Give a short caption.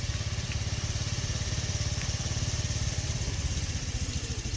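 A motor vehicle's engine running steadily as it travels along, a continuous low rumble under a haze of road and air noise.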